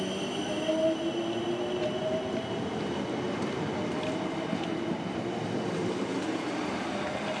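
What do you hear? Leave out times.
Class 455 electric multiple unit pulling away, its traction motors whining in several tones that rise slowly in pitch as it picks up speed, over rolling wheel noise. It fades steadily as the train draws away.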